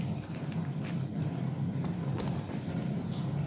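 A steady low hum with scattered light clicks and crinkles of plastic being handled as rice is wrapped.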